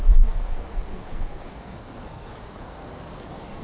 Trehörningsjö, Husån - Wind in the grass
Wind in the grass at the shore of the rapids Husån where it flows out in the lake Inre Lemesjön. Cracking sounds from the nearby birch and some bird.In 2 km distance the bells of Trehörningsjö kyrka is playing. The recording was taking place during the soundwalk on the World Listening Day, 18th july 2010 - "Ljudvandring i Trehörningsjö".
18 July 2010, 17:58